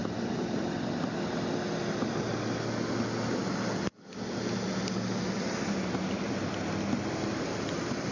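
Pickup trucks and SUVs driving through deep floodwater: a steady rush of spray thrown up by the tyres, with the low hum of the engines under it. The sound drops out for a moment about four seconds in.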